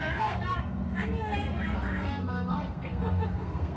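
Several people chatting and laughing together, with voices overlapping, over a steady low hum of street traffic.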